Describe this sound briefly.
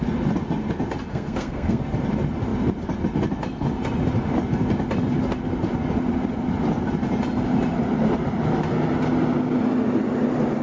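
Express passenger train coaches rolling past at speed, wheels clattering steadily over the rail joints. Over the latter half a steady low hum joins the clatter.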